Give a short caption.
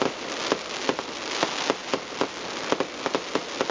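Fireworks nitro-show barrage.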